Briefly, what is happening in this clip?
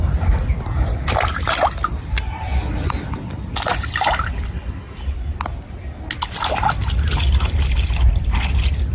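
Small, irregular splashes, drips and trickles of water as hands dip and work in the shallow water at the bank's edge.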